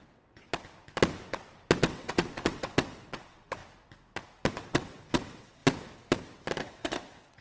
Reading, UK - from disco to firework display ...
from disco to firework display ... dpa 4060s clipped to bag to zoom h5 ... mill race in the background ... voices ... recorded at wedding celebration ...